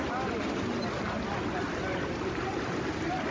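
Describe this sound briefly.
Splashing and churning water from several swimmers racing, with a steady wash of overlapping voices from people on the poolside, echoing in a large indoor pool hall.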